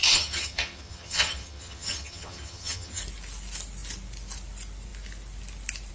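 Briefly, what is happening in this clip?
Clay slime being stretched, folded and squeezed by hand, giving a scatter of sticky pops and crackles.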